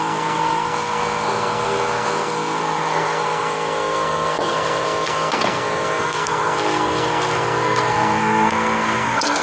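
A steady mechanical hum with several held tones, its pitch shifting slightly near the end, with a few sharp knocks of a knife on a plastic cutting board.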